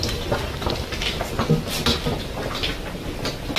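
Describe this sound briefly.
Light, scattered clinks and taps of a slotted metal spoon against a metal pot and a steel plate as boiled pumpkin pieces are lifted out.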